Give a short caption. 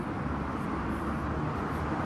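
Road traffic on a city street.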